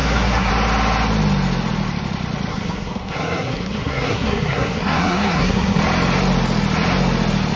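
Kubota M1-55 tractor's diesel engine running, heard from the driver's seat, its pitch rising and falling a little twice.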